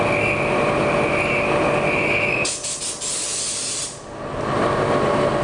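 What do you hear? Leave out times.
CNC milling machine's spindle running with a small end mill cutting a white plastic block: a steady machine hum under a high cutting whine that comes and goes as the cutter moves through the part.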